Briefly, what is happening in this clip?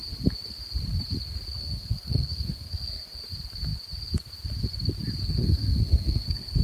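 Crickets chirring in one steady, high, unbroken trill.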